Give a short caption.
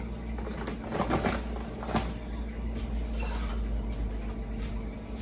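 Kitchenware being handled on a countertop: scattered clinks and knocks of dishes and utensils.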